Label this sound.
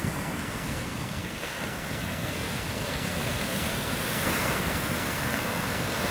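ocean waves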